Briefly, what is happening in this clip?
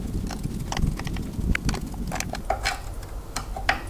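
Irregular small clicks and taps of a hex key turning screws in the 3D-printed plastic suspension sliders of an electric unicycle.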